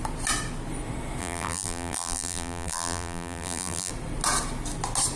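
Metal spoon clinking and scraping against a plate of rice as food is scooped up: several sharp clinks at irregular intervals, with a quick cluster near the end.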